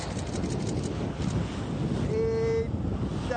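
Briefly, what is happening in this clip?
Boat at sea with wind and water noise that grows louder.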